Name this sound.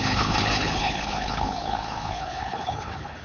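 quad bike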